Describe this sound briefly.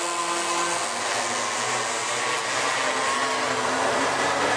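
Several minimoto pocket bikes' small two-stroke engines buzzing at high revs around the track, their pitches shifting as the riders work the throttle.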